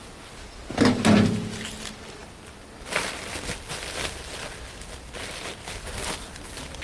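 A plastic crate knocked against a metal wheelbarrow about a second in: a short loud clatter with a brief ring. Then irregular rustling and scraping of a woven plastic grow sack and soil as it is handled.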